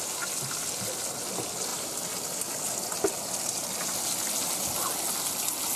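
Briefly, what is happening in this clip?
Steady heavy rain hissing down on the lake and the boat.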